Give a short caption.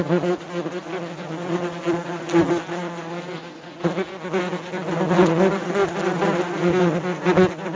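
Yellowjacket wasps buzzing in flight close by: a loud, low, wavering wing drone.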